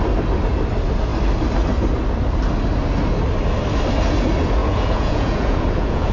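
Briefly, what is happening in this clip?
Loaded freight gondolas of a trash train rolling past, their steel wheels making a loud, steady rumble on the rails.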